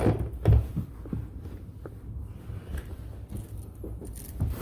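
Soft thumps and rustling as a carpet stair runner is stepped on and shifted on the stair treads. There are two heavier thumps in the first second, then scattered light clicks and a brief brighter rustle near the end.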